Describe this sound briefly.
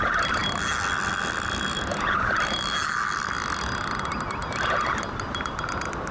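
Spinning reel being cranked during a retrieve: the gears whir in spells as the handle turns.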